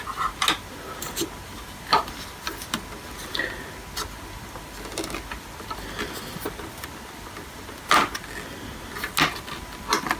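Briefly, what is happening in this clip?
Hard plastic parts of a Stokke Xplory stroller's handle mechanism clicking and tapping as they are worked into place by hand.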